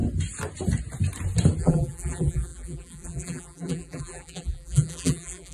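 Five-week-old F1 goldendoodle puppies moving about and climbing, with scattered short, soft sounds, a little louder in the first two seconds.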